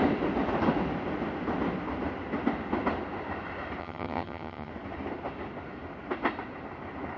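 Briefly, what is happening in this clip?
Seibu 101-series-family electric train passing close by, a steady whine over loud running noise from the wheels on the rails.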